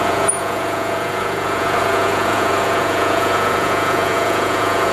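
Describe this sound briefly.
Milling machine running steadily with a reamer in its spindle, reaming a valve guide bore in a cylinder head.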